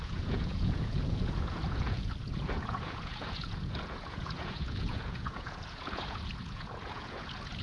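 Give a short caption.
Sea water splashing and swishing around a moving stand-up paddleboard, rising and falling irregularly, with wind rumbling on the microphone.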